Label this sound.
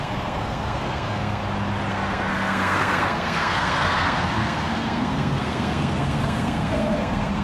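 traffic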